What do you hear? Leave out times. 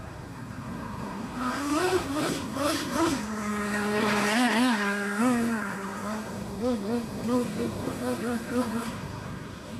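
Traxxas Nitro Slash RC truck's small two-stroke nitro engine buzzing while it is driven, its pitch wobbling up and down with the throttle.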